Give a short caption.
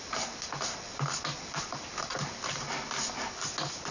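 Fingertips pressing and tapping a red rubber cling stamp down onto cardstock inside a stamp-positioning tool: a faint, irregular run of small clicks and taps.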